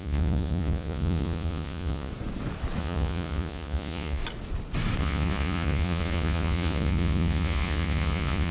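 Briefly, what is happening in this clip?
Skis rushing and hissing over snow on a fast downhill ski-touring descent, with wind buffeting the microphone.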